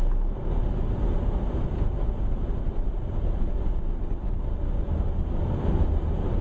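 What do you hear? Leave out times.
Steady low rumble of a car's engine and tyres on an icy, snow-covered road, heard from inside the moving car.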